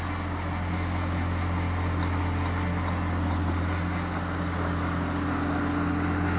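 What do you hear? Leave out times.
Takeuchi mini excavator's diesel engine running steadily under load while the machine pushes and grades backfill soil with its dozer blade, its pitch shifting a little as the load changes.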